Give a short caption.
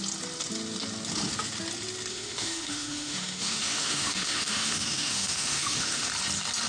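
Meat frying in oil in a cast-iron pot, a loud steady sizzle.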